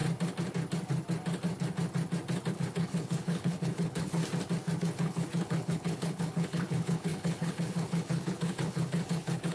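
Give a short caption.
CNY portable embroidery machine stitching a design: the needle mechanism runs at a fast, even stitch rhythm as the hoop moves the fabric.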